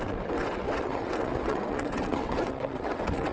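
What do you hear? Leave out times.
Sled towed on straps across crusty snow and ice: a steady grinding, crunching scrape as it slides, with boots crunching on the ice.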